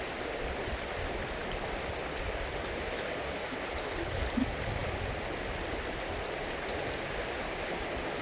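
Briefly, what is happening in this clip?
Steady rushing of flowing water, with wind buffeting the microphone in irregular low gusts.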